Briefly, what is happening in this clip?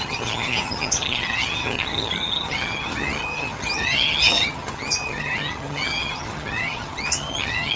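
Caged birds chirping and twittering in a dense, continuous stream of short high notes.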